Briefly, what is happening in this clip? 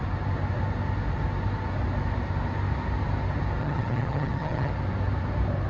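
Inside the passenger car of an MTR Kwun Tong Line C-train running along the line: a steady low rumble of wheels on rail and running gear, with a faint steady whine above it.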